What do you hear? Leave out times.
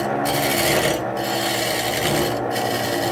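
Wood lathe running with a hand-held turning chisel cutting a large spinning wooden pilão, a steady hiss of shavings coming off in long passes with brief breaks.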